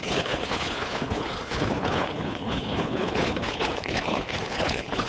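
Lightweight fabric inflation bag on a packraft valve rustling, flapping and crinkling as it is swung open to catch air and squeezed to force the air into the boat, with many sharp crackles throughout.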